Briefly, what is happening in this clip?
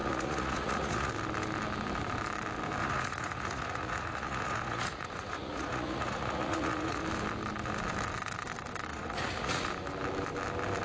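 Small combat robots' electric motors whining: a steady high whine runs throughout, while lower motor whines rise and fall in short stretches as they drive.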